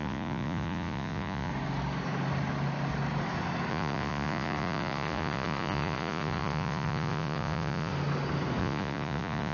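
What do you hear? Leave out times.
Combine harvester and tractor engines running steadily: a loud, even low drone with a noisy mechanical layer over it.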